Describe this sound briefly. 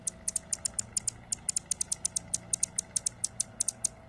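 Birds calling over a steady hiss of background noise.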